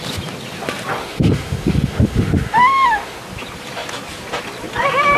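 Cranes calling across the field: short rising-and-falling calls, one at the start, one about two and a half seconds in and a longer one near the end with several voices overlapping. A few loud low thumps come between about one and a half and two and a half seconds in.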